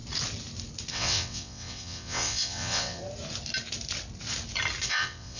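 A garden tool scraping and raking through dry soil and fallen leaves, in irregular scrapes and crackles. The loudest scrape comes about five seconds in.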